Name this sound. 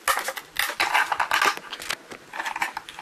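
drill press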